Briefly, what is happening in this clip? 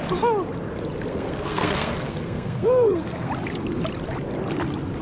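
Shallow seawater sloshing and lapping around a wader's legs, with wind on the microphone.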